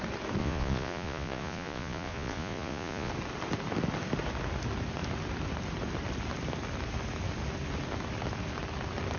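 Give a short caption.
Heavy typhoon rain falling and splashing on surfaces as a steady, even hiss.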